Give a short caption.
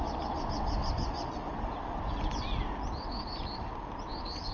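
Small birds chirping and singing over a steady low rumble of wind and rolling tyres from a moving mountain bike.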